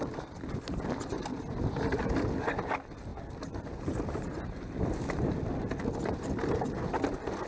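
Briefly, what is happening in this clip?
Mountain bike riding down a rough enduro trail, picked up by a bare chest-mounted action camera: tyres crunching over rock and dirt, the bike rattling, with wind buffeting the microphone.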